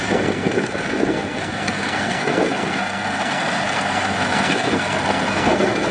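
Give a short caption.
Kubota DC70 rice combine harvester's diesel engine running steadily under load while it cuts and threshes rice, with the clatter and rush of the header and threshing machinery over a steady low engine note.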